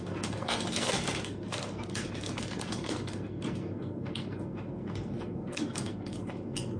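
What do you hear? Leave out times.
Mouth-closed chewing of bhujia sev, a crisp fried bean-flour noodle snack: irregular, crisp crunches and crackles.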